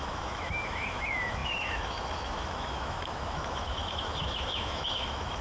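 Small birds twittering in short, wavy chirps about half a second in and again in a quick run of notes near the end, over a steady hiss of outdoor background noise.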